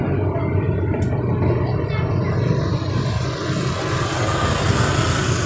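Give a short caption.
A motor vehicle's engine running and passing by on the street.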